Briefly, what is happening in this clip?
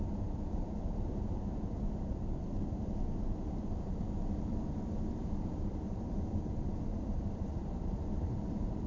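Steady road and engine noise from a moving car.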